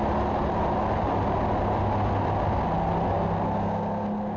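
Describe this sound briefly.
Nissan Skyline C10 Hakosuka straight-six revved in about eight quick blips.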